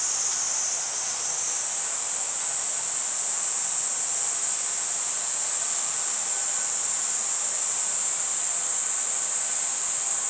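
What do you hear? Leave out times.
Summer cicadas buzzing in a steady, high-pitched chorus that swells in a few places.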